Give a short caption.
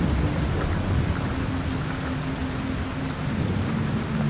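Recorded rainstorm ambience: steady rain falling.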